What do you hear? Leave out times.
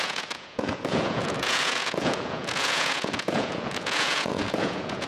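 Fireworks display.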